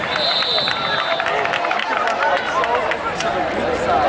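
A referee's whistle blown once, a steady high tone lasting about a second shortly after the start, over crowd voices and scattered sharp knocks.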